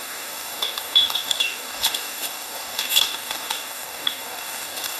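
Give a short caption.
Stemmed glass cocktail glass being handled while it is prepared for a sugar rim.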